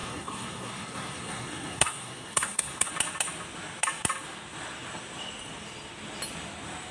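Sharp metal-on-metal knocks, about ten in a quick cluster between one and a half and four seconds in, as a steel sleeve is struck against a pipe drift by hand to seat a ball bearing on the gearbox shaft.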